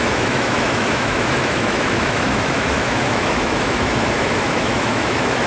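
Heavy rain falling steadily: a dense, even hiss with no single drops standing out.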